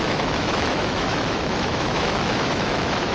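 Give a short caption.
Heavy wind rush buffeting a microphone held out of the window of a fast-moving train, over the steady rumble of the train running on the track.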